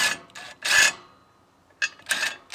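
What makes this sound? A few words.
impact driver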